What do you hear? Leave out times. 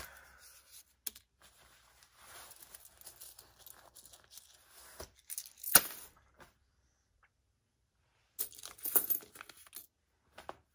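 Paper money rustling and coins clinking as they are set down on a wooden workbench.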